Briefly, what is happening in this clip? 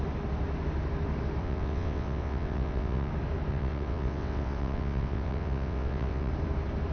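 Heavy machinery's engine running at a steady pace, a loud constant drone with a low hum that does not change.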